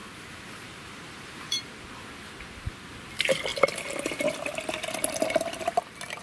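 Water poured from a glass jar of tomatoes into an empty glass litre jar, starting about halfway through. The stream splashes into the jar with a tone that rises slightly as the jar fills.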